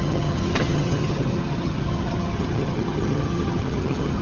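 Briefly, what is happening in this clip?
Tuna fish kebab patties shallow-frying in hot oil in a pan: a steady sizzle with scattered crackles and pops.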